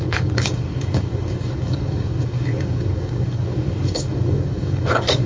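Foil Pokémon booster pack being torn open and handled: faint, scattered crinkles and crackles of the foil wrapper, with one sharper crackle near the end.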